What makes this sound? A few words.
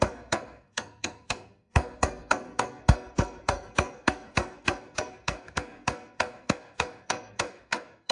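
hammer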